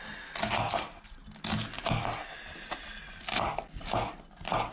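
Kitchen knife slicing a red onion on a wooden cutting board: a run of about seven uneven cuts, each ending in a knock of the blade on the board.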